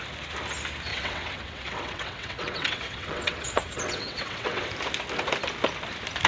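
Dry, brittle banana leaves rustling and crackling with scattered sharp snaps as they are handled. A bird chirps briefly partway through.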